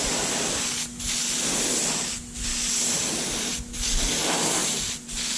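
Compressed-air gravity-feed spray gun spraying paint onto a brake caliper, laying on a third coat: a steady hiss in repeated passes, broken by brief pauses about every second and a half.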